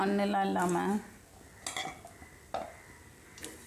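A few sharp metallic clinks against a stainless steel pot of baby potatoes in water, spread over the second half, as the potatoes are stirred.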